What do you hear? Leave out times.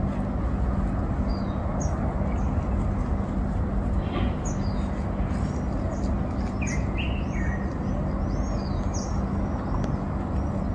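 Small birds chirping now and then over a steady low background rumble with a faint hum. Scattered short clicks and rustles are heard throughout.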